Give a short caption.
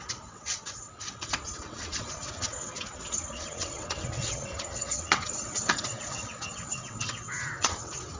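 A wooden silambam staff being twirled and swung: scattered sharp clicks and knocks.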